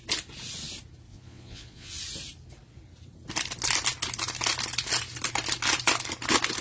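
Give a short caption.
Plastic wrapper of a Panini Mosaic football hanger pack crinkling and tearing as it is ripped open, in two loud stretches.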